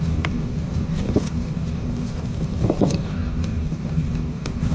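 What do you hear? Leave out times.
Scattered light clicks and knocks from handling a plastic pinwheel on a wooden stick set into a board.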